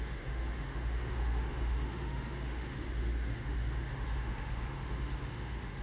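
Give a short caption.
East Midlands Railway Class 222 Meridian diesel multiple unit moving slowly along the platform, its underfloor diesel engines running with a loud, deep, steady hum.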